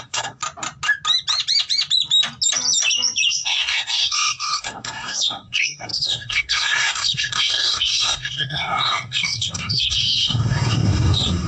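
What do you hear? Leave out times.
A pair of caged Javan mynas calling loudly: harsh squawks, fast chattering clicks and whistled notes in quick runs, with a few short pauses.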